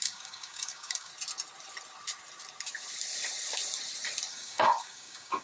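Zucchini pancake frying in hot oil in a cast-iron skillet: a faint, steady sizzle with scattered small crackles, and two louder pops of spitting oil about four and a half and five and a half seconds in.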